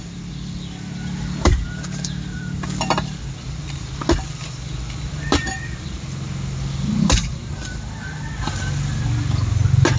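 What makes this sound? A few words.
hoe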